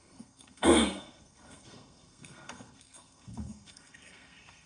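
A person eating gives one short, loud cough about a second in, then a softer low throat sound a couple of seconds later, with faint mouth and chewing noises between.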